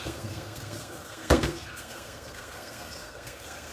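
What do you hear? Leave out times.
Thick tomato sauce simmering in a pan on a gas stove.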